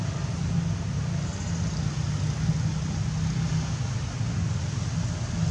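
Steady low rumble of outdoor background noise, with no distinct events and no animal calls.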